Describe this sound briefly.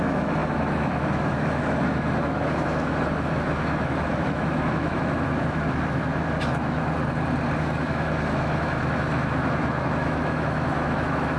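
Helicopter turbine engines and rotors running steadily: a constant high turbine whine over a low engine drone.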